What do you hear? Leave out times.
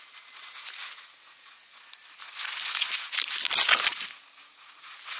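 Rustling and crackling in dry leaves or undergrowth, coming in uneven bursts.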